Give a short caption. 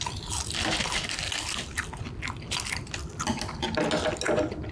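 Eating sounds: a person chewing and biting mouthfuls of rice and pork kimchi stew, with irregular short clicks and smacks of the mouth and spoon.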